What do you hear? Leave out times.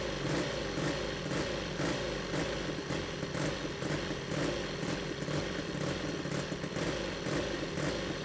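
Miniature V-twin model engine idling steadily.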